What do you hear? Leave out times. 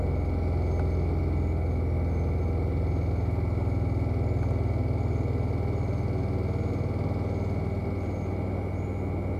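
Steady low hum inside a stopped electric railcar, with a few constant higher tones from its onboard equipment running while the train stands still.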